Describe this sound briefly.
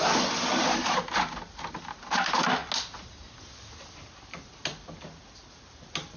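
Wooden sliding door of a 1968 Philips Stabilimatic television cabinet pushed open along its track.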